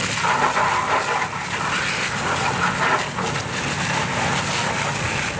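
Fire hose water jet spraying onto a burning Fendt tractor, a steady hiss of water and steam, with a low engine hum underneath.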